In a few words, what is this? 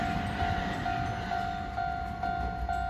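crossing bell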